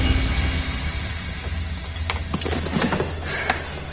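Low hum of a sci-fi energy machine dying away after a blast, fading steadily, with a few faint clicks and taps in the second half.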